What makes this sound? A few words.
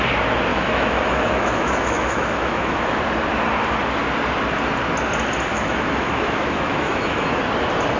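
distant traffic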